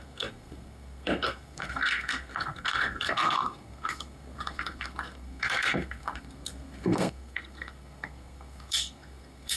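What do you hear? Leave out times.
Scattered sharp clicks and taps of small metal parts and hand tools being handled at a workbench.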